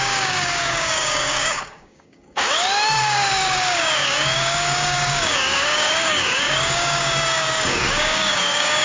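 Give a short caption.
Remington Limb N Trim 8-amp corded electric chainsaw.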